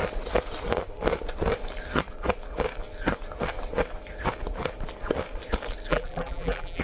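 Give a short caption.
Steady, rapid crunching and chewing of powdery frozen ice dusted with matcha powder, picked up close to the mouth.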